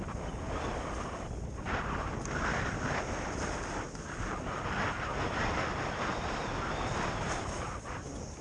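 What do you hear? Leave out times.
Wind buffeting the microphone of a camera moving fast downhill, a steady low rumble, with the hiss of edges sliding over packed groomed snow that swells and fades with the turns.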